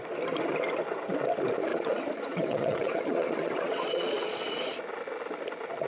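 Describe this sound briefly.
Scuba diver breathing through a regulator underwater.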